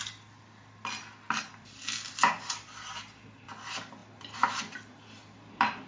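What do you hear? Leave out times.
Chef's knife chopping a raw potato into cubes on a bamboo cutting board: quick irregular runs of sharp knocks of the blade on the board, broken by short pauses.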